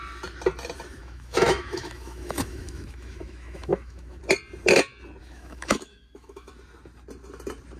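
Chrome steel hubcap on a 1957 Ford Fairlane being pushed and knocked back onto the wheel rim: a dozen or so irregular sharp metallic clanks and scrapes as it seats.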